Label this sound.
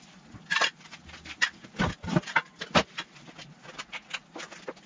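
power drill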